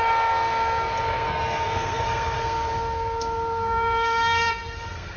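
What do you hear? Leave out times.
Shofar blown in two long, steady blasts, each opening with an upward slide in pitch.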